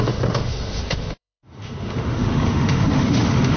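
A few sharp clicks and knocks inside a parked car. After a brief dropout comes a steady rushing noise that grows louder.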